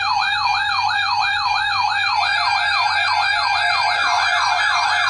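Several weather alert radios going off at once, sounding the alarm for a Flash Flood Watch. Steady alert tones start suddenly, and a warbling siren that sweeps up and down three to four times a second comes in over them. More tones join partway through as further radios chime in.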